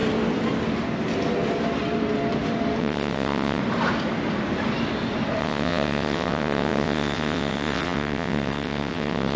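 Steady mechanical noise with faint humming tones running through it.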